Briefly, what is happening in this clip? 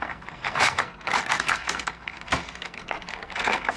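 Cardboard retail box and plastic packaging tray of an LG Magic Remote being handled and opened.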